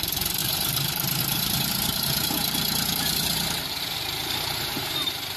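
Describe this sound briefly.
John Deere tractor diesel engines working under load to pull a trolley-laden tractor out of soft sand.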